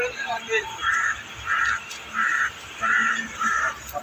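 A crow cawing five times in a steady series, about one call every 0.7 seconds, starting about a second in.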